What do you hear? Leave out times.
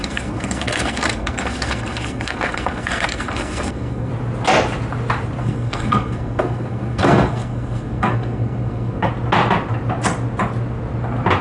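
Household handling sounds in a kitchen.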